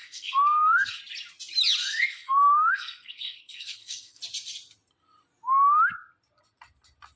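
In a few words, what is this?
parakeet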